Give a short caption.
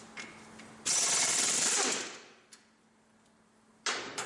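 Handheld power tool running in three bursts.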